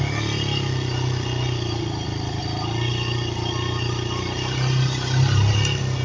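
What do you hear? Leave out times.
Dirt bike engine running while riding, its note rising and falling with the throttle.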